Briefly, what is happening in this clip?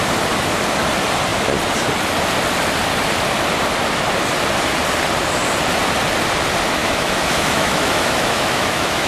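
Steady rush of small surf waves breaking on a sandy beach.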